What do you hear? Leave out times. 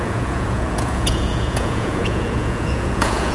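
Badminton doubles rally: a few sharp racket strikes on the shuttlecock and brief shoe squeaks on the wooden court, over a steady low rumble.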